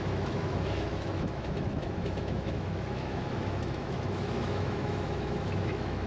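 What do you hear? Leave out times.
The Leopard 45 catamaran's twin diesel engines running steadily at low revs, a low steady hum under an even hiss of wind and water.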